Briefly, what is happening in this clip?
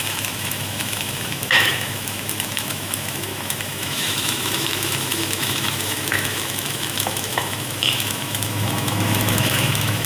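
Idli batter sizzling faintly in hot oil as it is ladled into the cups of a non-stick paniyaram pan. There are a few sharp clicks.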